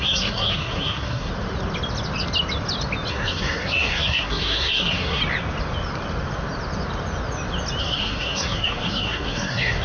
Güímar, Santa Cruz de Tenerife, España - Chamoco
Birds and wind in Barranco de Badajoz (Chamoco) with Sound Devices 702 with rode NT55 binaural.
España, European Union